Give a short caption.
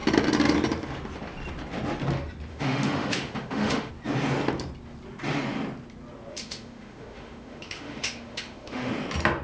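Irregular clattering, scraping and clicking of hard plastic Beyblade toys and stadium being handled, in uneven bursts.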